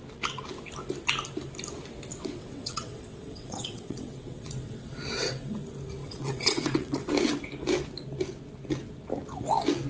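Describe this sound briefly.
Close-miked eating of pani puri: crisp puri shells crunching and wet chewing, with many sharp irregular clicks.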